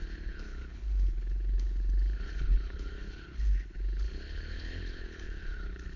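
Kawasaki KLX110 dirt bike's small air-cooled single-cylinder four-stroke engine being ridden through snow, its revs rising and falling back about four times.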